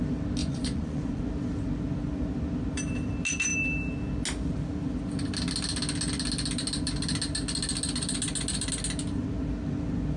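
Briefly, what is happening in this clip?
Glassware handling: a glass test tube and funnel clicking and clinking, with two stretches of fine rattling and scraping as solid crystals are tipped through the funnel into a dry test tube.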